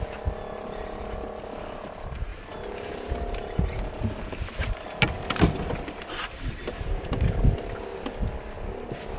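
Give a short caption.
Boat engine running steadily, with wind gusting on the microphone.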